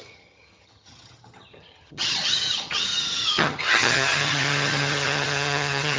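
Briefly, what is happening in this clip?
Cordless drill driving screws into a wooden frame in many short whirring bursts. Later a Makita 18V cordless random orbital sander starts and runs steadily against the wood.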